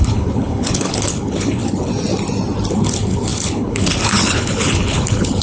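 Foil-lined paper burger wrapper being crinkled and folded back by hand in irregular crackly bursts as the burger is unwrapped.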